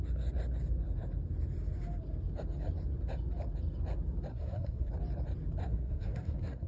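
Pencil scratching on paper in many short, quick strokes of handwriting, over a steady low rumble.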